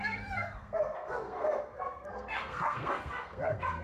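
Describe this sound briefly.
Several dogs barking and yipping, their calls overlapping continuously.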